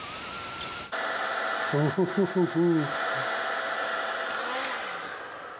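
Electric heat gun blowing hot air: a steady rushing with a thin motor whine, which changes abruptly about a second in and fades away near the end.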